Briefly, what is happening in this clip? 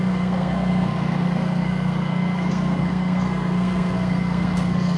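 A vehicle engine running with a steady low drone.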